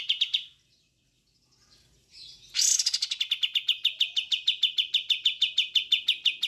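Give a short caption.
Kapas tembak bulbul singing.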